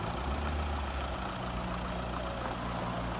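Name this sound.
diesel engine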